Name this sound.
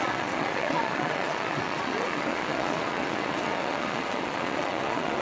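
tractor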